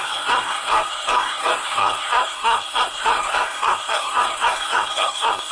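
A steam locomotive's exhaust chuffing, played by a Tsunami sound decoder through a small 20 x 35 mm oval speaker in a sealed enclosure: a steady beat of about three chuffs a second over a continuous hiss.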